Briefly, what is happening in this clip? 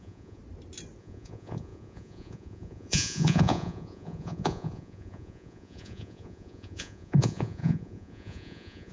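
Scattered light clicks and metallic clinks of fuel injector retaining clips and injectors being handled and tried on the fuel rail.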